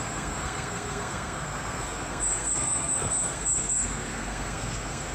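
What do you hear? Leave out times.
Heavy construction machinery running at a distance: a steady low engine rumble.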